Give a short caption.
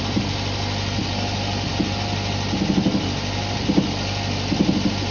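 1970 Renault 6's four-cylinder petrol engine idling steadily.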